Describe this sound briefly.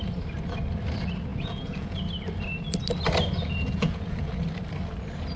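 Steady low rumble of wind and road noise while riding a road bike uphill.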